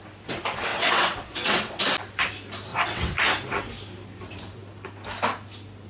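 Irregular sharp knocks and clatter of hard objects being handled and set down, several in quick succession, then fewer and fainter ones.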